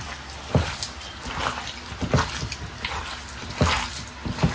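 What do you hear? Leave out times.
Kitchen food-preparation sounds.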